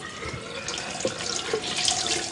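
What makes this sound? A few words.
water tap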